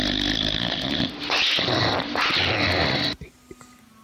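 Boxer dog snoring in its sleep: three long, growly snores in a row, each about a second, then the sound drops away abruptly near the end.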